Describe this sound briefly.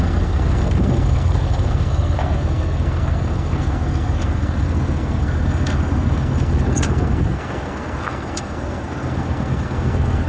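1963 John Deere 1010RU tractor's four-cylinder engine running as the tractor is driven.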